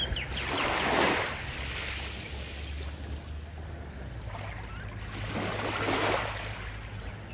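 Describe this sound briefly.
Outdoor shore ambience fading in from silence: small waves washing onto a sandy beach in three rising-and-falling swells over a low steady rumble.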